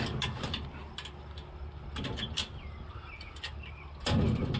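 Scattered clicks and light metal knocks from the doors of an emptied metal pigeon transport crate being handled, with a louder thump about four seconds in.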